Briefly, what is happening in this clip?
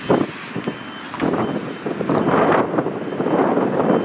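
Open coal wagons rolling slowly past during shunting.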